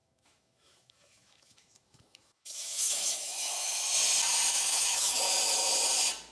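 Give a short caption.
Compressed-air blow gun blowing machining chips off an engine block. A few faint clicks.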